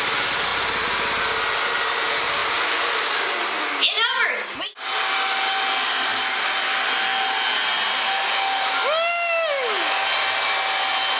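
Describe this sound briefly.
Toro corded electric leaf blower running steadily at full speed as the lift fan of a homemade inflatable hovercraft: a loud, even rush of air with a steady motor whine.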